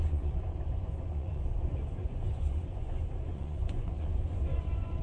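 Passenger train running along the track: a steady low rumble of wheels on rails, with a single sharp click about three and a half seconds in.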